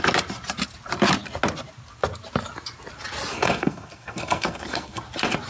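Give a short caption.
Plastic air filter box lid and panel air filter being handled and seated in a car's engine bay: a run of irregular plastic knocks, clicks and rattles.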